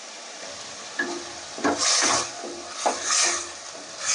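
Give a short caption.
Chopped tomatoes sizzling gently in onion masala in a kadai, with a spatula scraping and knocking against the pan as it is stirred.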